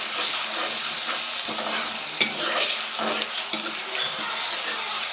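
Onions and ginger-garlic paste sizzling in hot ghee in a pan while being stirred and sautéed, with scrapes and knocks of the stirring utensil against the pan and one sharper knock near the middle.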